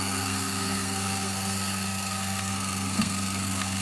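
Milking machine's vacuum pump motor switching on and running with a steady hum, as machine milking of a cow begins; a small click about three seconds in.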